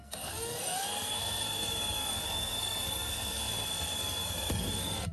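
Milwaukee M12 cordless drill boring a hole in the door frame: the motor spins up with a rising whine, runs steadily for about four seconds, then stops abruptly near the end.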